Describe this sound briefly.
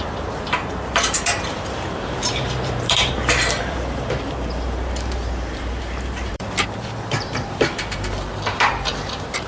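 Pliers and wire clicking and clinking against a metal bar as the wire is twisted tight around a wooden post: irregular sharp clicks.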